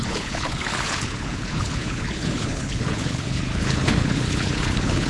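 Wind buffeting the microphone over water sloshing and splashing as a woven basket scoop is pushed through shallow muddy water, the rumble growing louder about three and a half seconds in.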